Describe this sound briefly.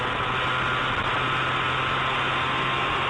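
Honda CBR250RR's 250 cc inline-four engine at high revs, heard onboard, loud with wind noise. The revs climb steadily with a few abrupt steps in pitch.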